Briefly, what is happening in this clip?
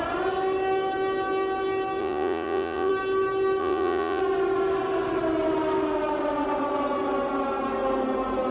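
Civil-defense air-raid siren wailing.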